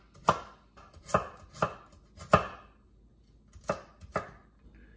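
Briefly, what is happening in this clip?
Chef's knife chopping a pale carrot on a wooden cutting board: about eight sharp chops, the last two after a brief pause.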